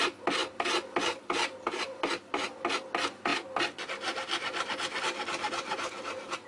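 A flat hand file rasping back and forth along the freshly cut edge of an electric skateboard deck, smoothing the cut. About four strokes a second at first, then quicker, lighter strokes from about four seconds in, stopping shortly before the end.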